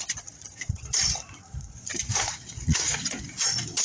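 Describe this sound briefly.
Steel swords striking plate armour and armour plates clanking as two armoured fighters spar at close quarters: a run of sharp, irregular metal clanks and clashes.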